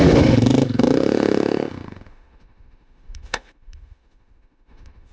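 Motorcycle engine revving, its pitch rising and falling, then dropping back about one and a half seconds in to a quiet, even idle. A single sharp click comes midway through the idle.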